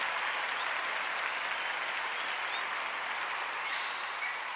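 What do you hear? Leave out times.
Applause, a dense even clapping that slowly fades.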